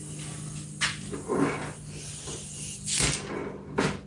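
An air hose being connected to an airbrush: small handling knocks, then one sharp click of the fitting about three seconds in, over a low steady hum.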